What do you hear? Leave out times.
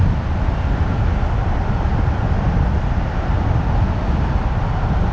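Car driving along: a steady low rumble of engine and road noise with tyre hiss.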